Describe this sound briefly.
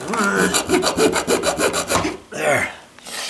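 A bare hacksaw blade, held in a gloved hand, sawing through a steel nail between a plastic electrical box and a wood stud in quick, short, even strokes.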